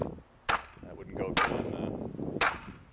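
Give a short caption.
Machete chopping through a green iguana onto a wooden board.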